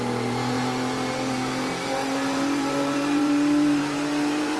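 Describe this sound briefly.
Hyundai Genesis Coupe's engine under load on a chassis dynamometer, its pitch climbing slowly and steadily through one long pull.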